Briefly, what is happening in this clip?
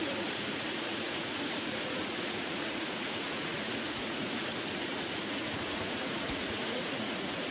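Waterfall pouring and splashing down a steep rock face.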